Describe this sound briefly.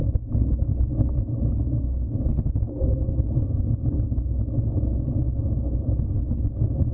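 Wind buffeting an action camera's microphone while riding a mountain bike along a leaf-covered forest trail: a steady low rumble, with scattered clicks and rattles from the tyres and bike over leaves and twigs.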